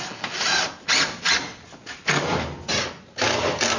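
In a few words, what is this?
power drill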